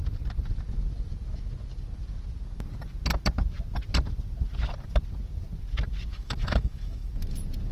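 Steel combination spanner clicking against the nut on a water pump motor's shaft as it is tightened, in two bursts of quick metallic clicks a few seconds apart, over a low steady rumble.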